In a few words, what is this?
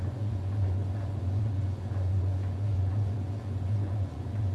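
washing machine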